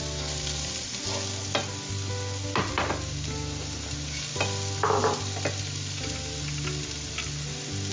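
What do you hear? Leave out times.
Chopped red onion sizzling in oil in a non-stick frying pan, softening toward translucent, with scattered clicks and knocks of utensils against the pan.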